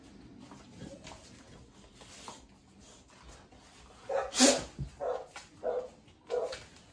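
Puppy barking in play, starting a little past halfway: one loud bark, then a run of shorter barks about two-thirds of a second apart.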